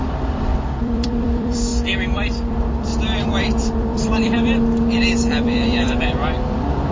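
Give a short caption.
Porsche 991 GT3 naturally aspirated flat-six with an upgraded exhaust, revved hard under acceleration.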